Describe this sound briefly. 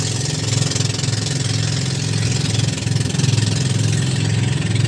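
Motorized outrigger boat (bangka) engine running steadily at cruising speed, a rapid even low pulsing, over a hiss of wind and choppy water.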